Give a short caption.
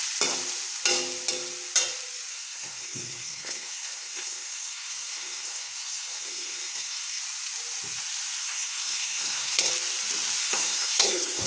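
Chopped green onions sizzling in hot oil in a metal kadhai, a steady hiss.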